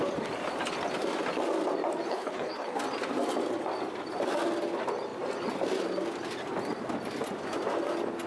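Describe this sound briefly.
Potato harvesting machinery running: a steady mechanical clatter of conveyors and rollers, with many small sharp knocks as potatoes and clods tumble through.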